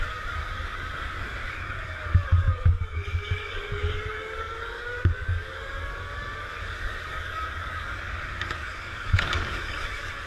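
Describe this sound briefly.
Go-kart heard from onboard at racing speed: its motor gives a high whine that rises and falls in pitch as it accelerates and slows through the corners, with wind buffeting the microphone in uneven low rumbles.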